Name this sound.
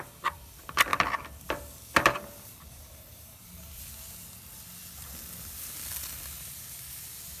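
sizzling steak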